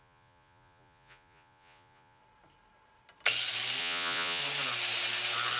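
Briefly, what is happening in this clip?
A few light clicks and taps of tools being positioned.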